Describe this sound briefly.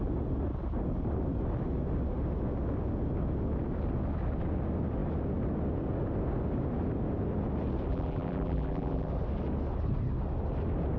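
Road vehicle under way.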